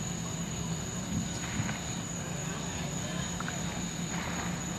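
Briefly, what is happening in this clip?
Steady summer-evening outdoor ambience: a constant high insect drone over a low hum.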